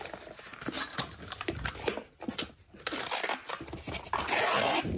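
A cardboard box's flaps folded and pressed shut with rustling and light knocks, then packing tape pulled off a handheld tape dispenser across the box with a rasping screech for about two seconds near the end.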